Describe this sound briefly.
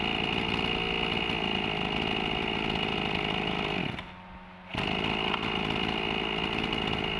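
Maruyama 23 cc two-stroke brush cutter engine test-run.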